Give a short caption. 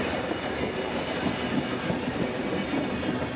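Freight cars of a long freight train rolling past at close range, their steel wheels clattering steadily over the rails. The sound is loud and continuous.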